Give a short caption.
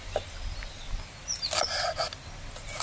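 Chef's knife slicing a green bell pepper on a wooden cutting board: a crisp crunch as the blade cuts through the pepper.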